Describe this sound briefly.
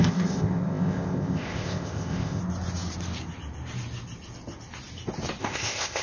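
Black coloured pencil scratching on paper as a patch is coloured in.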